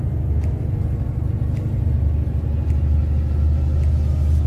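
Heavy loaded truck driving slowly, its engine and road noise making a steady low drone that grows slightly louder about halfway through. Faint ticks come about once a second.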